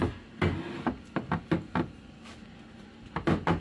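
Hands patting and pressing thick cake-batter crust into a glass baking dish, giving a series of dull knocks: several in the first two seconds, a short pause, then a quicker run of knocks near the end.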